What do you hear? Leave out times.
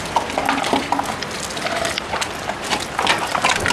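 Heavy rain falling on a flat concrete roof: a steady hiss full of sharp splash and drip ticks.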